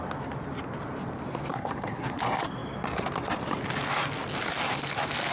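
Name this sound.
plastic bag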